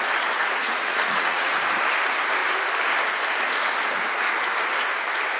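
Audience applauding steadily at the end of a poem.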